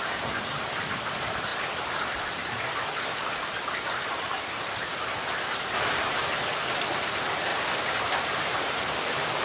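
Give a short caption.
Heavy rain falling steadily: a dense, even hiss with no thunder.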